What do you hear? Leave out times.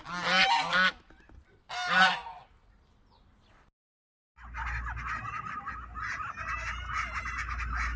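A string of different bird calls, one clip after another: calls that curve in pitch, a fast run of high repeated chirps.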